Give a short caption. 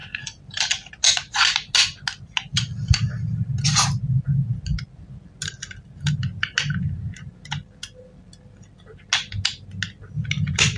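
Scattered sharp metallic clicks and clinks of a full-metal KJ Works KP02 (Sig Sauer P229) gas airsoft pistol being reassembled by hand: barrel, recoil spring and guide rod, and slide being fitted together.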